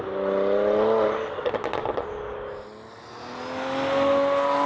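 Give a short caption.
BMW E92 335i's N54 twin-turbo inline-six, fitted with Vargas GC Lite turbos, running through a Turner Motorsport valved stainless exhaust with the valves open, in a string of hard drive-bys.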